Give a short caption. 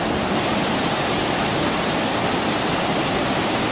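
A waterfall pouring in a wide curtain of thin streams over a rock overhang into a pool, heard from just behind the falling water: a steady, loud rushing hiss.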